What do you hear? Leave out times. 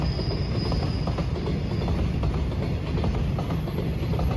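Container freight train hauled by a JR Freight EF210 'Momotaro' electric locomotive passing close by.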